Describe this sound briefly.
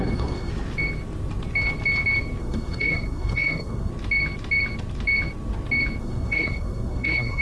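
Telephone keypad beeping as a number is keyed in.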